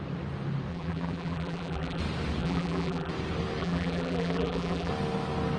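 Steady low rumble of a vehicle out of sight, growing slightly louder. From about two and a half seconds in, a humming tone builds on top of it.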